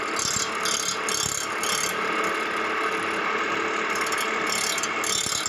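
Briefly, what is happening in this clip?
Reel grinder grinding the blades of a greens mower's cutting reel: the grinding wheel rasps steadily against the turning reel over the running machine.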